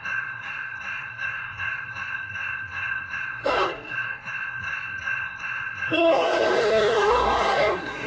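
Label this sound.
train horn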